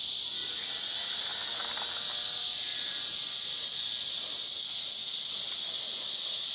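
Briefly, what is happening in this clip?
Steady high-pitched insect chorus buzzing without a break.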